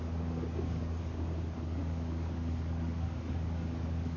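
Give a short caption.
Bumboat engine running steadily under way, a constant low drone, with the rush of water churning in the boat's wake.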